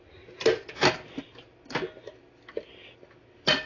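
A handful of sharp clicks and knocks as the parts of a Crock-Pot triple slow cooker are handled, the small crocks and their mounts being fitted onto the base; the loudest knock comes a little over half a second in.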